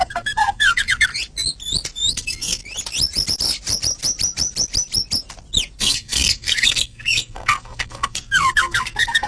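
White-rumped shama singing without pause: a fast, varied run of whistled notes, trills and clicking chatter, with a stretch of rapid high notes in the middle.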